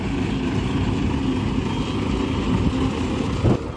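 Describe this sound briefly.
Tracked corn combine harvester's engine running steadily as the machine crawls along on its rubber tracks.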